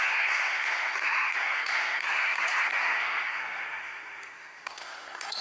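Spectators applauding after a point, the clapping fading away over about five seconds. Near the end, sharp clicks of a table tennis ball as a serve and rally start.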